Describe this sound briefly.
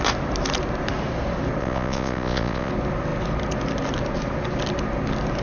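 Thin PET bottle plastic and clear packing tape being handled: a few isolated sharp crackles and clicks.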